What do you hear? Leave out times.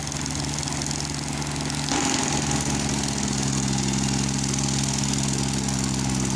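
Red Roo tracked stump grinder's 33 hp engine running under load as its cutter wheel grinds into a liquid amber stump.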